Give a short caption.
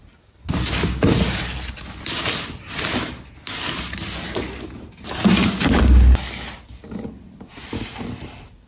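Cardboard box being handled and turned on a table: rustling and scraping.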